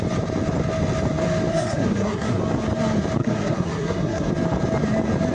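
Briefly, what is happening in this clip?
Electric three-wheeled city-safari rickshaw riding along a road, heard from inside the cab: a steady, loud rattle of the body and frame with road noise, and a steady tone throughout.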